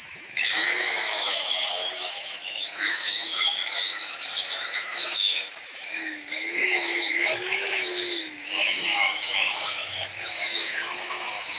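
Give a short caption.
Electric angle grinder running against a steel suspension coil spring, grinding off the old paint and rust.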